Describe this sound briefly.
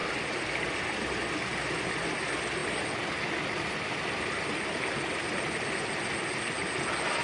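Steady rushing of a shallow river running over rocks, an even noise with no break.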